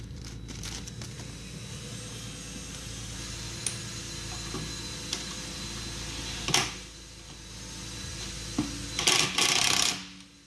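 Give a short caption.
Electric drill boring into a seized wheel lug bolt on a car hub, running in several loud bursts with a steadier, quieter stretch of running in between.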